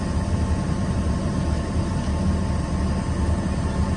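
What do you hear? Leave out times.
Steady cabin noise inside an Embraer ERJ-145 regional jet before takeoff: a low rumble with a steady hum and a fainter high tone from the aircraft's engines and air system.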